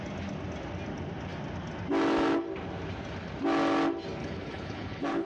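Air horn of a GE 80-ton center-cab diesel switcher sounding the grade-crossing signal: two long blasts, a short one, and a final long one, each a chord of several notes. The locomotive rumbles steadily underneath as it rolls toward the crossing.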